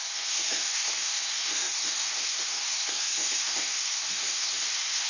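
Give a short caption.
Mushrooms, onions and canned sweetcorn sizzling in a hot non-stick frying pan while a wooden spatula stirs them.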